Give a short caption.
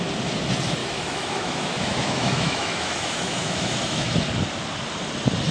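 RER E MI2N double-deck electric train passing: a steady rumble of wheels on rail with a few sharp clicks over the rail joints.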